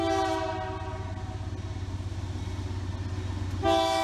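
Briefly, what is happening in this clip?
Multi-chime air horn on a BNSF diesel locomotive sounding for a grade crossing.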